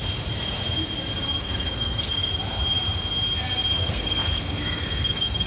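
Machine drive running at very low speed: a steady low hum with a constant high-pitched whine.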